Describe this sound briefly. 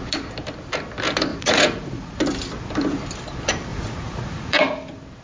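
Scattered metallic clicks and clinks as a metal lathe's chuck key tightens the jaws on a brass workpiece.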